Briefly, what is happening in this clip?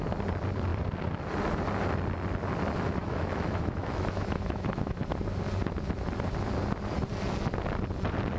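DJI Phantom quadcopter's motors and propellers buzzing steadily, heard from on board, the pitch of the hum wavering and shifting as the motors change speed.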